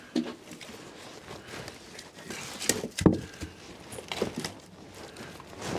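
Pieces of split firewood knocking and clattering against each other as they are pulled loose from a stacked woodpile. The knocks come singly and irregularly, the loudest about three seconds in.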